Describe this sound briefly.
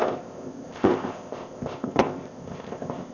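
New Year fireworks going off in an irregular series of sharp bangs, each with an echoing tail, over a constant rumble and crackle of more distant fireworks.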